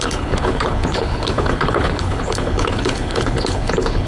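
Quick, irregular small clicks and ticks, several a second, of a hand screwdriver driving a Phillips screw back into a portable speaker's battery-compartment cover.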